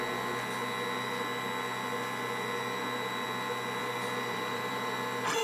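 Lulzbot Mini 3D printer running with its head parked at the bed: a steady whir of cooling fans and a whine from its motors. The sound grows louder near the end.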